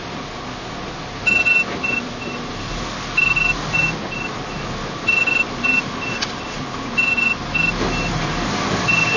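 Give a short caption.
A vehicle's reversing alarm beeping.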